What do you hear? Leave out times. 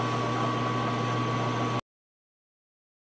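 Metal lathe running steadily with a parting tool cutting a groove into an aluminum idler wheel: a steady hum with a thin high whine over the cutting noise.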